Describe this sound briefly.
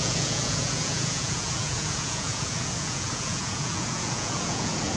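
Steady outdoor background noise: an even, fairly loud hiss over a low rumble, with no distinct calls or knocks.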